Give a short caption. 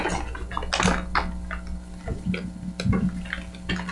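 Papers rustling and small knocks and clicks of items handled on a conference table, irregular throughout, over a steady electrical hum.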